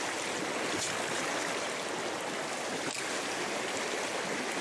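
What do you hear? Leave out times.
Fast shallow river riffle rushing steadily over stones.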